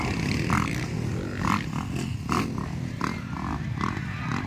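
Motocross dirt bike engines running on the track: a steady low rumble, with a string of short, higher blips through the middle.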